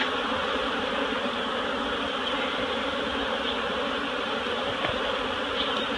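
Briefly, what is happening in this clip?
Honeybees buzzing steadily as many fly around the entrances of several hives, a colony out flying on a mild winter day.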